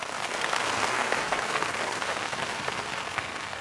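Audience applauding, building up over the first second and easing slightly toward the end.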